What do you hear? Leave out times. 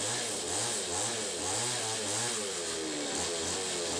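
Two-stroke chainsaw running steadily.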